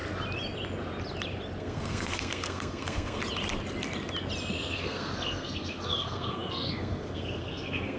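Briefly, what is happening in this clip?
Wild birds chirping and singing on and off over a steady background hiss of the outdoors.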